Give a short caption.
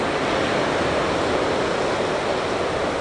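Ocean surf breaking on a sandy beach: a steady rushing wash that slowly swells and eases, with some wind.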